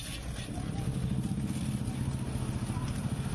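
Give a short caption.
Pressure-washer jet spraying water onto a motorcycle, a steady hiss of spray.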